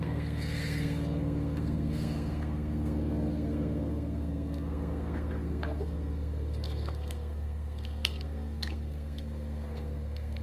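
Steady low hum with several fixed tones, under a few faint clicks and taps from small items being handled on a workbench; two sharper clicks, one about seven and a half seconds in and one near the end.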